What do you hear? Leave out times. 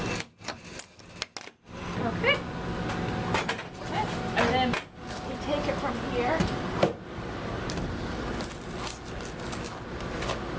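Motorised core splitter running steadily with a low hum as its carriage travels along the core, razor blades slitting the thick plastic core liner and a piano-wire "cheese wire" cutting the sediment core in half.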